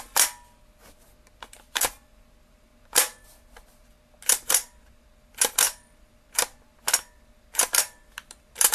Assault Rifle AR-15 Airsoft Handling
Handling and reloading a Lancer Tactical LT-15 airsoft gun. The profile is generic enough to be used in a variety of samples. Recorded using a Tascam DR-05x.
Battle, Gun, Magazine, AR15, Combat, Pistol, Rifle, Reload, Weapon, Firearm